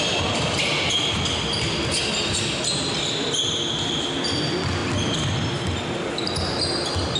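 Basketball game on a sports hall's wooden court: the ball bouncing on the floor as it is dribbled, with many short, high squeaks throughout.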